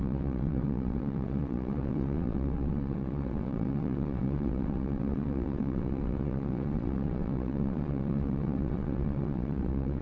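Road noise of a car driving, heard from inside the cabin: a steady low rumble of tyres and engine.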